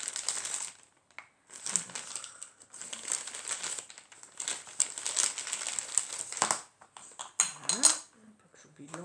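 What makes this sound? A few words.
plastic bag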